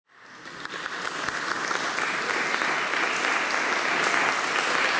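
Audience applauding. The applause fades in just after the start and swells over the first couple of seconds, then holds steady.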